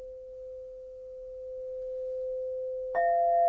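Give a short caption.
Outro chime.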